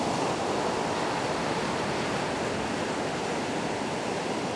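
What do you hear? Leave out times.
Steady rush of rough sea and strong wind: waves and spray breaking, with wind buffeting the microphone.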